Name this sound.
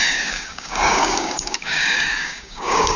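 breathing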